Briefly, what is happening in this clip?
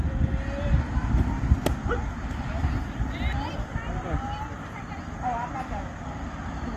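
Indistinct distant voices and calls over a low steady rumble.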